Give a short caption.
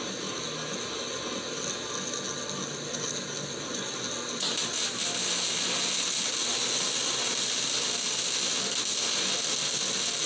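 Large twist drill boring into a steel bearing cap spinning in a metal lathe: a steady cutting noise over the running lathe.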